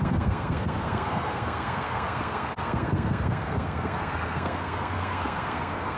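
Distant aerial fireworks shells bursting as a quick cluster of low booms in the first second and again about three seconds in, over a steady wash of highway traffic.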